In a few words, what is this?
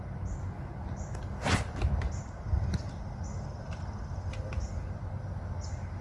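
swing trainer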